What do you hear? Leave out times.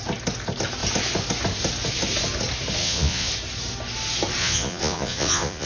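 A spoon stirring and scraping a thick chicken-and-cheese dip in a pot, a continuous run of quick scrapes and clicks.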